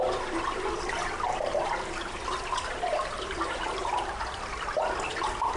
Differdange, Luxembourg - The singing pipe
The same pipe as above, but 5 meters more far and playing a little bit with water. I'm in love with this pipe !
15 February 2015, 21:25